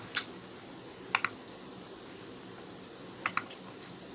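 Computer mouse clicks: two single clicks near the start, then three quick double-clicks spread through the rest, against faint room hiss.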